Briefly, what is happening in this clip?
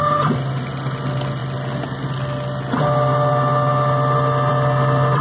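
Homemade roller-chain-driven CNC router's axis drive motors running as the machine plots lines with a pen at 150 inches per minute.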